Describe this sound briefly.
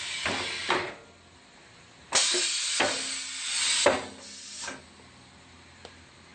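Pneumatic cycling of a Northtech CFS-18R upcut cut-off saw.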